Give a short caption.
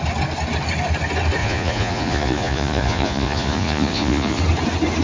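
Fieldking mini combine harvester's diesel engine running steadily while cutting rice, with the clatter of the cutter bar and reel over the drone. It grows gradually louder.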